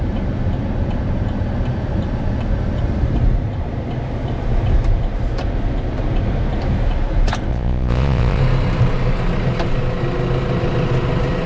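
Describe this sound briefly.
Pickup truck idling, heard from inside its cab.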